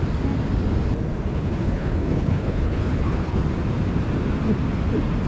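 Steady rush of ocean surf breaking and washing up the beach, mixed with wind buffeting the microphone.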